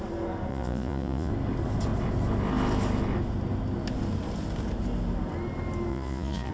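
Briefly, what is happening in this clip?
Neoplan N 4416 city bus heard from on board: diesel engine and ZF gearbox running steadily.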